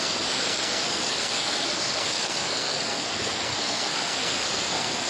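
A flooded river rushing over rocks in brown white-water rapids, a loud, steady rush of water. It cuts off suddenly near the end.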